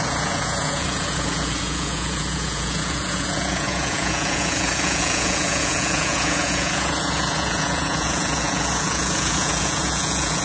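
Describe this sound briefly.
Pressure washer engine running steadily under the continuous hiss of high-pressure water jets from a Whisper Wash Maxima 36-inch surface cleaner as it is pushed over wet concrete.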